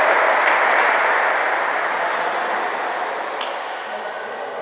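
Cheering and clapping echoing round a sports hall after a futsal goal, dying away slowly over a few seconds. A single sharp knock sounds about three and a half seconds in.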